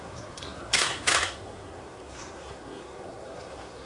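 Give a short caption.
Camera shutter clicking a few times, mostly in quick pairs, over a quiet outdoor background with faint bird chirps.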